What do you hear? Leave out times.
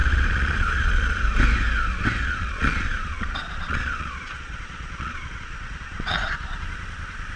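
Honda Africa Twin CRF1000L's parallel-twin engine running under way.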